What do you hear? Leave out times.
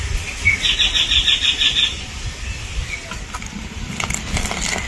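Sago and milk pudding simmering in a pan while a ladle stirs and lifts it.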